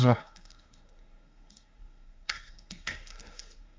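Computer keyboard keys being typed: a handful of sharp key clicks, most of them in the second half, as an object name is typed in.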